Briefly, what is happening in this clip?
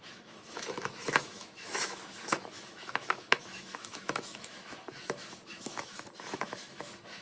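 Small wooden and metal parts of a handmade wooden toy gun being handled and fitted together: irregular light clicks and knocks as a wooden cylinder is seated in the frame and a metal rod is slid in.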